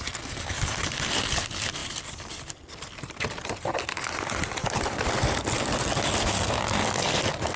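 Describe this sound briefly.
Crumpled newspaper packing crinkling and rustling as hands dig through it inside a foam-lined shipping box.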